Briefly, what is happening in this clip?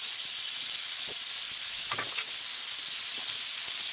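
Marinated chicken skewers sizzling on a hot, oiled steel fire plate as more are laid down: a steady frying hiss.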